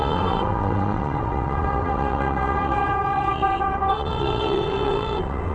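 Several car horns sounding together in long, held, overlapping blasts, some cutting in and out while others carry on.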